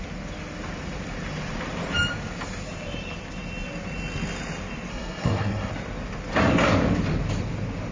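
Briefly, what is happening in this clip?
Tipper truck's engine running as its raised body dumps a load of soil and rubble.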